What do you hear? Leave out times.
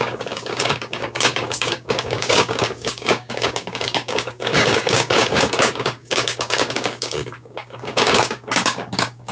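A plastic bag of misutgaru powder crinkling as it is handled and its top rolled shut, in dense crackles with a few brief pauses.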